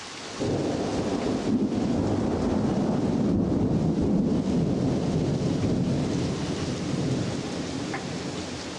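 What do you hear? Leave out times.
Thunderstorm: steady rain with two long rolls of thunder.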